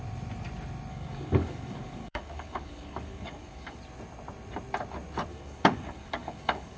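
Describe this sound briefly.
Hands working at a truck's plastic dashboard trim.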